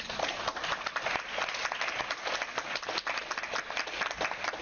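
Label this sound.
applause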